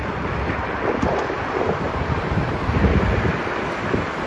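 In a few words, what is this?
wind noise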